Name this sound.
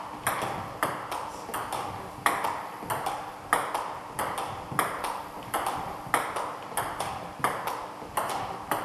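table tennis ball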